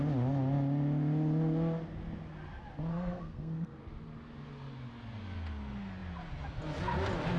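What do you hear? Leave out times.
Rally cars racing past on a tarmac stage one after another, engines revving high and dropping through gear changes.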